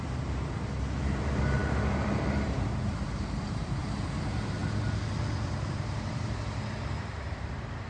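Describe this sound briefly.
Road traffic: cars driving past with engine rumble and tyre noise.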